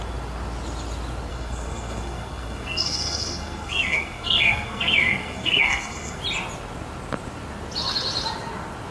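A songbird singing faintly: a short, rapid buzzy trill about two and a half seconds in, followed by four quick down-slurred notes and a few scattered notes, then another buzzy trill. A single sharp tick falls between them.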